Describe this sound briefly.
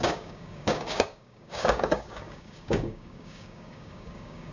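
An aluminium baking tin and a flat aluminium tray knock and clatter as they are handled and the tin is turned over onto the tray to release a set pudding.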